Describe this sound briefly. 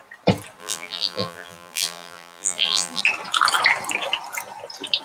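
Battered zucchini flowers frying in hot sunflower oil, the oil crackling and popping irregularly.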